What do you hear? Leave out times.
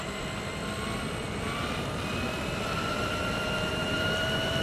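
Electric motor whine of a Traxxas E-Maxx RC monster truck driving, heard over a steady rushing noise.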